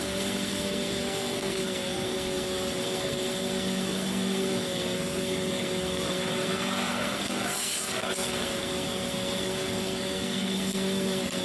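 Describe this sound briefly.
A steady mechanical hum of a few constant tones runs throughout.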